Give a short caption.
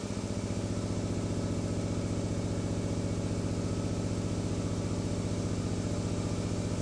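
Prototype XBL² 24-inch subwoofer driver playing a low tone free-air at long excursion.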